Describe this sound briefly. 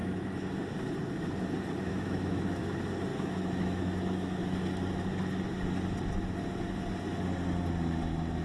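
Kubota combine harvester's diesel engine running steadily.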